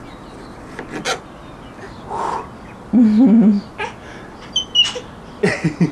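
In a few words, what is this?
laughter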